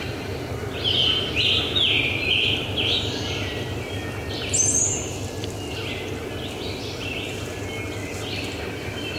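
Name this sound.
songbird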